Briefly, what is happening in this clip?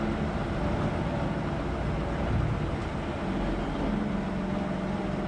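Claas Torion 1914 wheel loader's diesel engine working, its revs rising and falling several times as it digs into the chopped maize and lifts its bucket.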